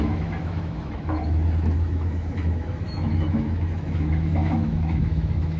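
Heavy diesel machinery running with a steady low drone, punctuated by short squeaks and knocks every second or so.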